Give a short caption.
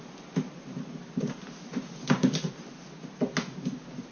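Clicks, knocks and rustles of an Avid Carp Quick Up Session Organiser being handled and folded down.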